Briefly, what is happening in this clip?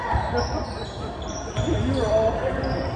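Basketball bouncing on the hardwood court of a large gym, under the chatter of spectators in the stands.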